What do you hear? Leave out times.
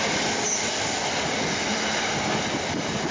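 A Class 66 diesel locomotive passes hauling a long intermodal container train, and its container wagons keep rolling by with a steady rumble and wheels clattering over the rail joints.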